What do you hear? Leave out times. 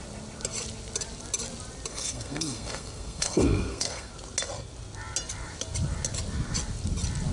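Sliced onions sizzling in hot oil in a large iron kadai while a steel ladle stirs them, scraping and clinking against the pan again and again.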